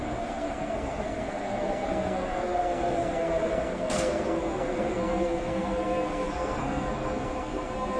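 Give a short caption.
Kintetsu 5800 series electric train pulling into an underground platform: its motor whine slides down in pitch as it slows.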